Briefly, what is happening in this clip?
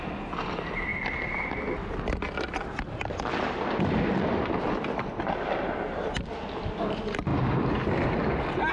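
Ice hockey practice on the rink: skate blades scraping and carving the ice, with sharp clacks of sticks and pucks at scattered moments and players' voices.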